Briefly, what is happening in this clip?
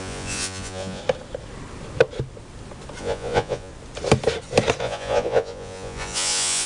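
Hand-handling noise of a small plastic-cased video monitor and a blue plastic basket on a wooden tabletop: scattered clicks, knocks and rubbing of plastic on wood.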